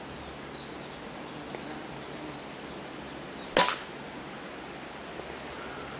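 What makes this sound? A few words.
air rifle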